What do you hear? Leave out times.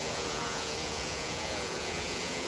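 Several car and motorcycle engines running and revving together as the vehicles circle the wooden wall of a well-of-death drum: a continuous, loud mix of engine notes whose pitches keep rising and falling against one another.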